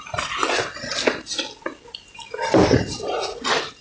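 Close-up eating sounds: dal poured from a glass bowl onto rice, then rice squished and mixed by hand, with soft chewing and small mouth clicks. One sharper, louder click comes about two thirds of the way in.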